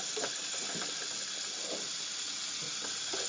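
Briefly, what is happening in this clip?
Black chickpeas, potato and masala sizzling in a pan on medium flame while a spatula stirs them, with scattered light scrapes and clicks against the pan.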